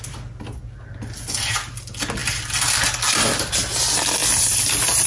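Clear protective plastic film being peeled off a Nescafé Dolce Gusto coffee machine, crinkling and rustling. It starts about two seconds in, with a sharp click about a second later.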